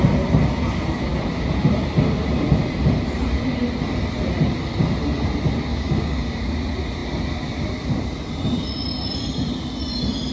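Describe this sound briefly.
London Underground S7 Stock train running into the platform and slowing to a stop. A heavy rumble eases off as it slows.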